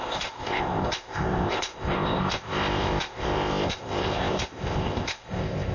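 Hand hammer blows on the red-hot leaf-spring steel tang of a cleaver against a small stake anvil: nine sharp strikes in an even rhythm, about three every two seconds. A steady hum runs between the blows.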